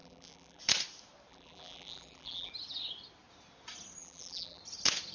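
Two sharp cracks about four seconds apart: air rifle pellets fired into a tin can packed with ice.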